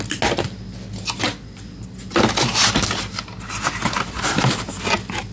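Plastic bread bag crinkling and rustling as it is handled, in irregular bursts with a few louder crackles.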